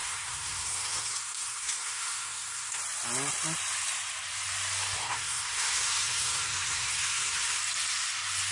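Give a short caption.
French fries deep-frying in hot oil in a cast-iron skillet over a campfire: a steady sizzle with a few sharp pops.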